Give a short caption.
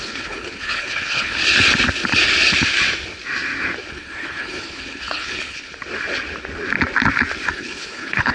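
Skis scraping and hissing over packed, tracked-up piste snow during a downhill run, growing louder in several surges as the skier turns, with scattered clicks.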